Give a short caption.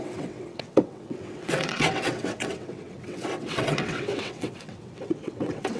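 Irregular clicks, knocks and rubbing from hands and pliers working on plastic and metal parts: water-pump pliers on a hose clamp and the Airmatic compressor's intake air filter being twisted and pulled off its hose.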